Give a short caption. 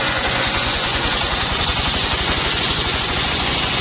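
Homemade bench circular saw driven by a stationary engine, running steadily.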